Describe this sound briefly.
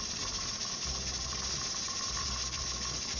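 Pressure canner's weighted regulator (wobbler) rocking and rattling on its vent while steam hisses out steadily: the sign that the canner is at pressure, here a little above 10 pounds.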